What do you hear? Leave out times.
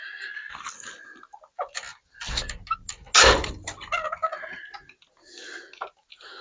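An old building's door being worked open.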